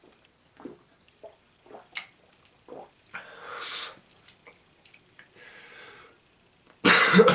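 A man swallowing apple cider vinegar in gulps, then gasping harshly and letting out one loud cough near the end as the vinegar burns his throat.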